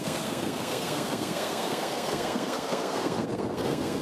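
Pacific Ocean surf rushing onto a sand beach, mixed with wind buffeting the microphone: a loud, steady rush of noise.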